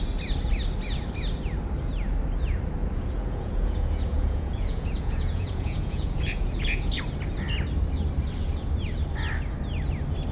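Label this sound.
bird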